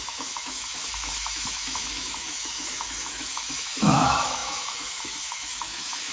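Tap water running steadily into a basin, with one brief louder sound about three and a half seconds in.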